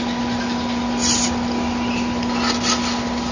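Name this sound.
squeeze bottle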